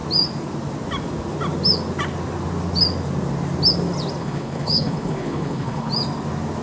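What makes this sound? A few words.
bird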